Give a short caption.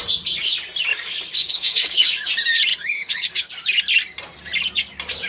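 A flock of budgerigars chattering: many short, high-pitched chirps and warbles overlapping without a break.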